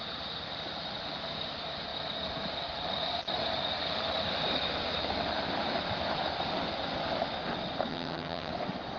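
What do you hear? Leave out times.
Semi truck's 12.4-litre inline-six diesel engine running steadily, with a high whine over the engine noise.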